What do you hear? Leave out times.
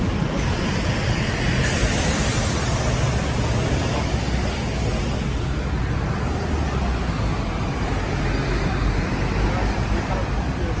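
Steady road traffic on a busy city street: engines and tyres of passing cars and trucks.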